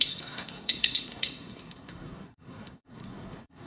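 Hot oil crackling in a wok, with sharp clicks, as a wire skimmer lifts deep-fried egg fritters out. The crackling stops after about a second and a half, leaving only a faint hum that cuts in and out.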